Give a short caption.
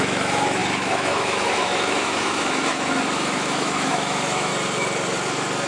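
Petrol engine of a remote-controlled flail mower running steadily under load, with the flail shaft chopping through thick grass.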